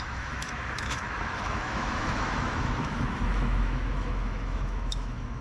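A car driving past, its engine and tyre noise swelling to a peak with a low rumble in the middle and fading near the end. A few small clicks come through over it.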